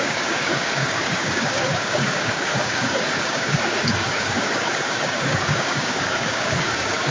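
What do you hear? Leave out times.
Steady rushing of a small rocky stream, water spilling over rocks in a little cascade, constant throughout.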